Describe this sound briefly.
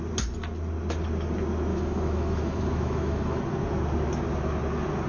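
Hand hammer striking hot steel on an anvil.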